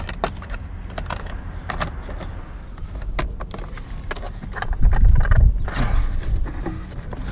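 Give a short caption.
Plastic steering column cover being fitted back into place by hand, with scattered clicks and knocks of plastic against plastic.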